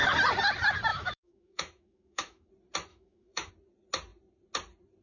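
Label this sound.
metronome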